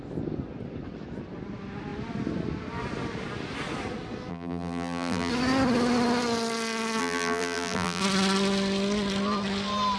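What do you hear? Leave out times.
Turbocharged four-cylinder World Rally Car engines at high revs as cars approach and pass on a gravel stage. Each engine note swells as the car nears, steps in pitch at gear changes and climbs again under acceleration.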